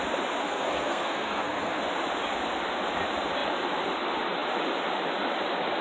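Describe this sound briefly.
Steady rush of water flowing in a shallow rocky stream, cut short by three abrupt breaks.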